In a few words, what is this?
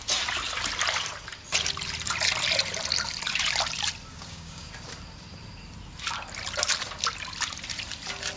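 rain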